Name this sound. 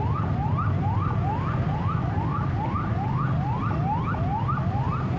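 siren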